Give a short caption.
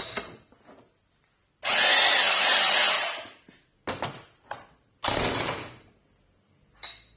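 Trotec PRDS 20-230V electric demolition hammer with a chisel fitted, run in the air in short trigger bursts.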